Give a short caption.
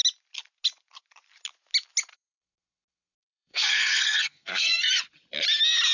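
A low underwater rumble.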